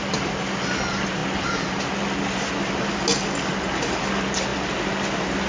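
A handful of short, sharp clicks at irregular intervals, the loudest a little past halfway, over a steady low hum.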